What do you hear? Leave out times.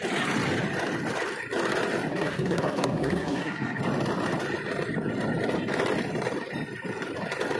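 Motorbike under way, heard from the seat: steady engine and road noise mixed with wind rush.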